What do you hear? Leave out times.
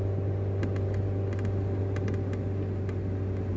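Steady low motor drone with a few light clicks and rattles.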